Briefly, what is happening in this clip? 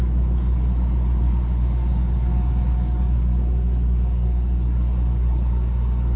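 Truck's engine and road noise heard from inside the cab while driving at steady speed: an even, unbroken low drone.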